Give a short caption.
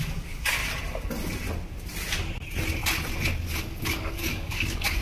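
Footsteps walking down a stone stairway in a narrow passage.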